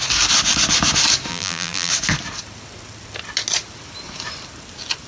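Soft rubbing and rustling of paper under the hands as a mushroom sticker is handled and pressed onto a paper card. A single knock comes about two seconds in, followed by a few small clicks.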